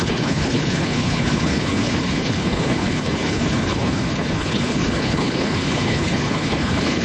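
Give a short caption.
Aprilia RS 660's parallel-twin engine running at a steady pace on the move, mixed with heavy wind rush over the microphone. No revving or gear changes stand out.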